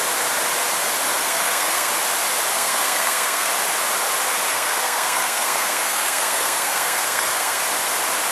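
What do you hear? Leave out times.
Jet engines of an Airbus A330-200 at climb power, heard from a distance as a steady, even rushing noise with a faint steady tone in it.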